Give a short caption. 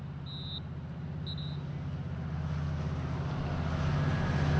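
Amtrak Pacific Surfliner train approaching behind an EMD F59PHI diesel locomotive: the low, steady drone of its engine grows steadily louder as it nears.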